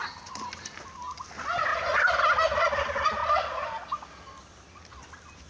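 A loud, rapid, rattling call from backyard poultry, starting about one and a half seconds in and lasting some two and a half seconds, with fainter short calls before and after it.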